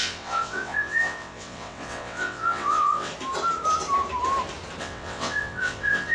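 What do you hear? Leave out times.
A person whistling a wavering tune of short, trilled notes.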